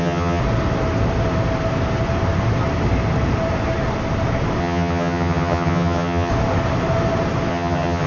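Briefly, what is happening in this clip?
Hanshin red-bodied (Akadō) electric train running, heard from inside the driver's cab.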